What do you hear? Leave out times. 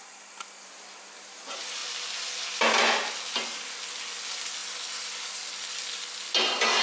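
Whole chicken sizzling in olive oil in a metal pot.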